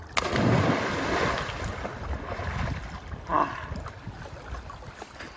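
A splash of water about half a second in, followed by sloshing and lapping that gradually dies down.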